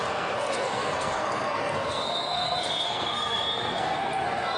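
Basketball game sound: a ball dribbling on a gym floor under a steady murmur of spectator voices, with thin high squeaks from about two seconds in, typical of sneakers on hardwood.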